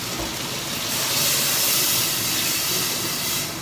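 Water poured into a hot pot of onion and tomato sautéed in oil, hissing and steaming as it hits the hot pan. The hiss swells about a second in and dies down near the end.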